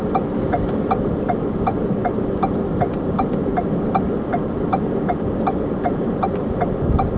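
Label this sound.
hum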